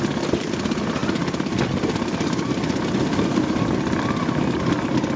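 Bamboo train (norry) running along the rails: its small engine drives steadily with a fast, even chatter, and a few sharp knocks come from the wheels on the old track.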